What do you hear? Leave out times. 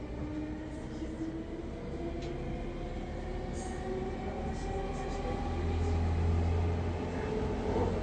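209 series electric train heard from inside the car.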